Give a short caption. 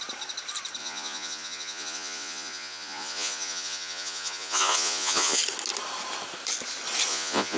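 Handling of a small plastic tackle box and the metal fishing snaps inside it: scattered clicks and light rattles.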